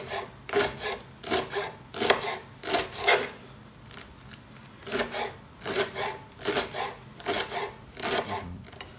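Kitchen knife chopping thin leeks on a plastic cutting board: a run of short cutting strokes, two to three a second, that pauses about three and a half seconds in, resumes about a second later and stops about eight and a half seconds in.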